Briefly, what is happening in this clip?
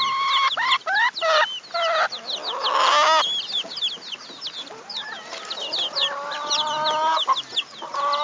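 A flock of hens clucking and calling, with chicks peeping over them.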